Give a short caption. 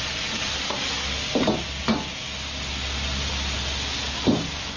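Crab and egg sizzling in a carbon-steel wok over a wok burner.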